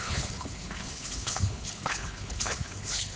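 Young monkeys moving over dirt and dry leaves: scattered crackles and taps, with a short high squeak at the very start.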